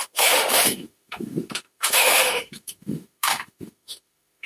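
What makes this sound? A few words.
car parts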